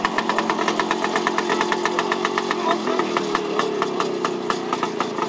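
IWL Berlin scooter's small two-stroke single-cylinder engine idling with a rapid, even beat.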